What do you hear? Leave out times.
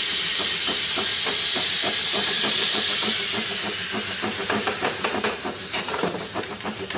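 Light clicks and taps of hand work on a cast-iron sewing machine.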